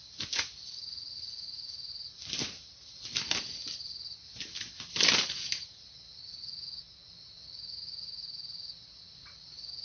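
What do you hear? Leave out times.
Several short bursts of wing flapping from red junglefowl cocks scuffling.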